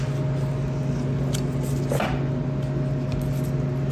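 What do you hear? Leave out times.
Scattered clinks and knocks of a knife and kitchen utensils against a cutting board and dishes while a whole chicken is butchered, over a steady low hum.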